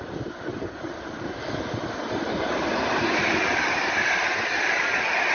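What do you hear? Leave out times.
A Polish EP08 electric locomotive passing at speed, its rushing rail noise swelling and fading.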